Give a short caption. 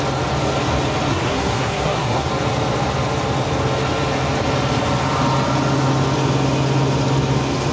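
Patos threshing machine running steadily under load, threshing grain and blowing out straw, with the engine that drives it: a loud, constant mechanical drone.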